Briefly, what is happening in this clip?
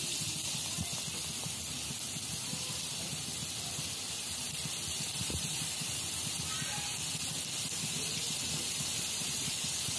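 A sel roti ring, a rice-flour batter ring, deep-frying in hot refined oil in a wok: a steady sizzle, with a few sharp pops.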